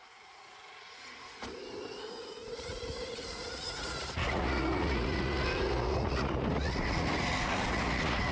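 A Stark VARG electric dirt bike's motor whining, growing steadily louder. About halfway through, a loud rush of wind on the microphone comes in over the whine.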